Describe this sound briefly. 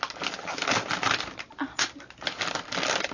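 Plastic snack bag crinkling as jelly cups are pulled out of it.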